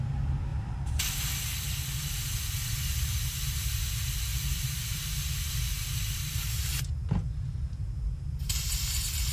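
Butane hissing as a can of butane is pressed into the fill valve of a butane soldering iron: one long hiss of about six seconds, then a shorter one of about a second near the end. The iron is being topped up because it would not light and was thought to be low on fuel. A steady low rumble runs underneath.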